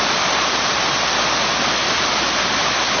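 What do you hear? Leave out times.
Rushing water of small forest waterfalls and cascades, a steady hiss.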